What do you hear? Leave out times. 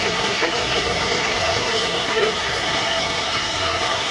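CNC router spindle running as its fine carving bit cuts a relief pattern into a solid wood door panel: a steady whine over the noise of the cutting.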